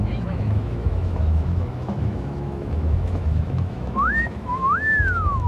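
A man's wolf whistle about three and a half seconds in: a short rising note, then a longer one that rises and falls away. A low steady rumble of background ambience runs underneath.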